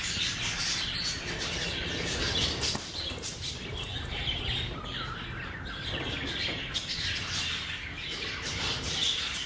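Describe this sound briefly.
A flock of English budgerigars chattering and squawking, a dense unbroken mix of short chirps and warbling calls.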